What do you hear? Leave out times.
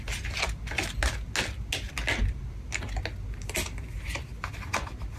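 Tarot cards being shuffled by hand: a faint, irregular run of soft clicks and flicks.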